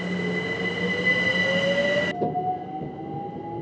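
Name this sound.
electric train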